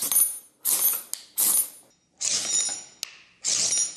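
Ferrocerium fire-steel rod scraped hard five times along the sharp-edged, unpolished spine of an HX Outdoors TD-09 bushcraft knife, each stroke a short rasping scrape. The square spine throws sparks well off the rod.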